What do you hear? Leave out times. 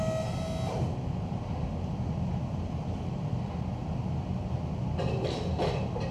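Hydraulic forging press working a hot Damascus billet: a steady pump drone with a whine over it, and a series of short knocks as the ram squeezes the steel to draw it out.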